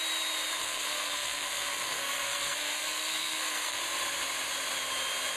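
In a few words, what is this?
electric chainsaw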